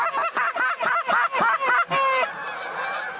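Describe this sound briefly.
Large flocks of wild geese flying overhead, many birds honking at once in a dense, continuous chorus.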